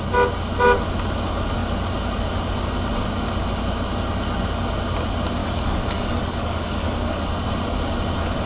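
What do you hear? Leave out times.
Steady low engine and road drone inside the cab of a 1982 Fleetwood Tioga Class C motorhome under way.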